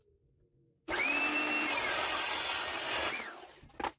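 Handheld metal-cutting circular saw spinning up with a rising whine about a second in, then cutting through steel tubing for about a second and a half before winding down. A short clunk follows near the end.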